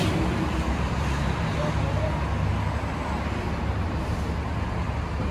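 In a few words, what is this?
traffic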